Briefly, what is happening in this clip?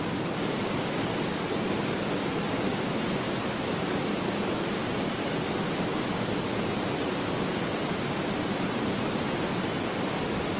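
A waterfall rushing steadily, an even wash of water noise with no breaks or changes.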